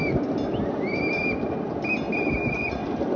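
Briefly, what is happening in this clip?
A 1/8-scale ride-on miniature train rolling along its track, a steady rumble with scattered clicks from the wheels on the rails.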